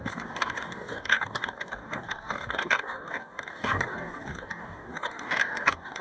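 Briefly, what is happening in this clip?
Knit sleeve fabric rubbing and brushing against a body-worn camera's microphone.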